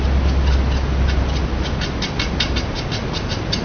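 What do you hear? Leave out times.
Paintbrush bristles scrubbing back and forth over a model wagon body in quick short strokes, dry-brushing enamel paint: a faint, rapid scratching.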